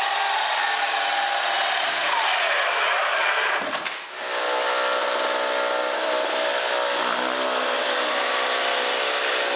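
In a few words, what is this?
jigsaw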